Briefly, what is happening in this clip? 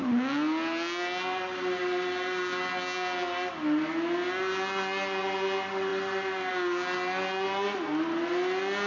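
Honda 600cc motorcycle engine in an Ape Car Proto three-wheeler, held at high revs. The pitch dips briefly a few times and climbs back.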